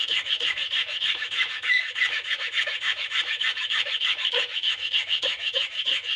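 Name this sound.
file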